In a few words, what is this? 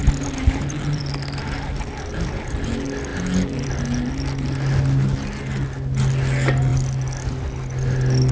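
motor hum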